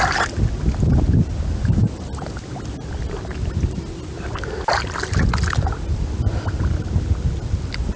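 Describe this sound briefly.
Hands sloshing and squelching in shallow muddy water while groping into a mud hole for eels, in a few short splashy bursts.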